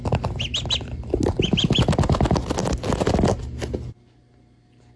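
Ducklings peeping in short high chirps, several at a time, close to the microphone. About a second in, a rapid clatter of taps, the loudest part, runs for about two seconds as a duckling pecks with its bill right at the microphone. Everything cuts off suddenly near the end.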